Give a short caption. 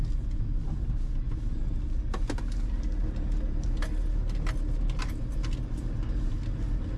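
VW T4 camper van driving along a rough lane, heard from inside the cab: a steady low engine and road drone. Several sharp clicks and rattles come in the latter part.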